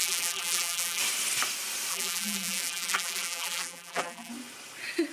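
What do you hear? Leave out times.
Vegetables and meat sizzling in a nonstick frying pan while a wooden spatula stirs them, with scattered knocks of the spatula on the pan.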